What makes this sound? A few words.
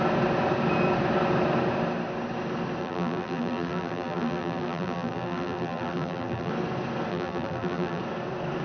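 milling machine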